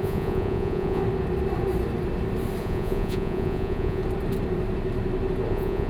Zhongzheng District, Taipei, Taiwan - In the MRT